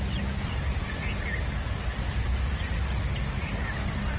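Open-air field ambience: a steady low hum with faint, scattered bird chirps.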